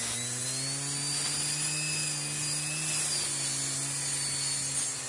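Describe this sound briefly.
Maruyama NE500 two-stroke brushcutter with a 10-inch, 40-tooth circular blade cutting into a log: the engine runs at high revs, its pitch sagging and wavering as the blade loads up in the wood.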